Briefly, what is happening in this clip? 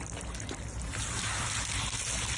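Water spraying from a garden-hose nozzle onto a wet dog's coat and splashing and dripping on wet pavement.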